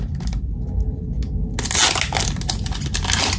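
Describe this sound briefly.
Foil Pokémon booster pack wrapper being torn open and crinkled by hand.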